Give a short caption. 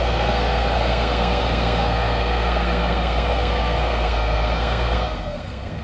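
Escorts backhoe loader's diesel engine running steadily as the machine works through mud with its front loader bucket, with a steady thin whine over the engine note. The sound drops briefly a few times.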